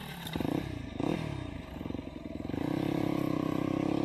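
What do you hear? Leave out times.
Dirt bike engine being ridden under changing throttle, its pitch rising and falling as it revs.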